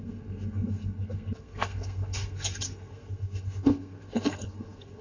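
Light clicks and rattles as a wire rack and tray are handled in a stainless steel cabinet, with one sharp, louder knock a little before four seconds in, over a steady low hum.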